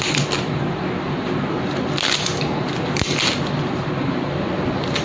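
Scissors snipping the plastic shrink-wrap seal on a jar of cream as the wrap is cut and peeled. The snips and crinkles come in a few short bursts, with one sharp click about three seconds in.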